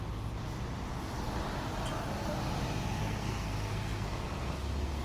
Sound effects > Vehicles
A bus passing by in Tampere, Finland. Recorded with OnePlus Nord 4.